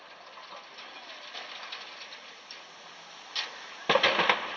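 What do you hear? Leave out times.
Explosive demolition charges blowing up a brick factory chimney.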